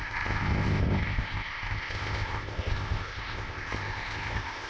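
Engine of a homemade snow vehicle with a 20 hp motor and CVT running as it drives across the snow, heard under heavy wind buffeting on the microphone.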